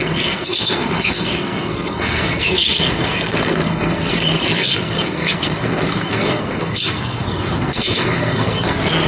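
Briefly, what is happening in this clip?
Budgerigar chicks in a nest pot making irregular short scratchy rustles and chirps as they shuffle and flutter about on the bedding, over a steady low hum.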